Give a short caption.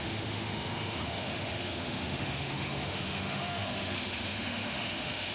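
Engines of a pack of race cars running steadily together as they circle the oval lined up before the green flag.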